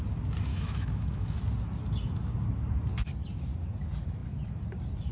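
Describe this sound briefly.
Outdoor garden ambience.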